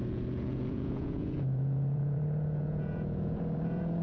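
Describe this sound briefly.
Cammed, stroked 4.9-litre three-valve Ford V8 of a 2007 Mustang GT with full exhaust, running steadily at part throttle.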